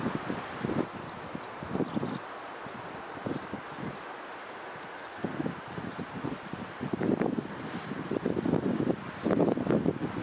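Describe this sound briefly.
Wind gusting on the microphone in uneven bursts, over an SNCF AGC regional railcar running away into the distance.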